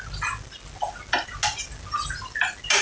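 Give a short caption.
Chopsticks clicking and scraping against a non-stick frying pan while stirring pieces of meat, in quick irregular taps.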